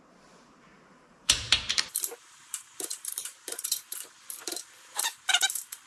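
Adjustable torque wrench and socket tightening the cylinder-head nuts of a VW 1300 air-cooled engine to the second-stage setting of 27 newton metres. A knock about one and a half seconds in, then a run of irregular metallic clicks and clinks as the wrench ratchets and the socket is moved onto the next nut.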